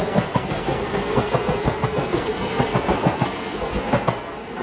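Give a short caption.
Keihan 8000 series electric train pulling out of the station past the platform, its wheels clacking over the rail joints in a quick, steady clatter over a rumble.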